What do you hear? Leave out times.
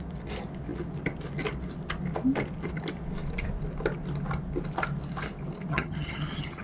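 Close-miked chewing and mouth sounds of a person eating, with scattered short clicks.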